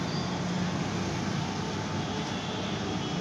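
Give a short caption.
Steady low rumble of distant city traffic, with no distinct events.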